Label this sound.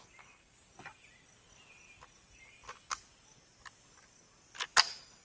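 gunshot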